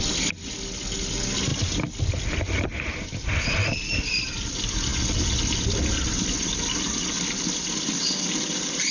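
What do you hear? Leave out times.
Whole floured fish pan-frying in hot oil in a covered wok: a steady sizzle.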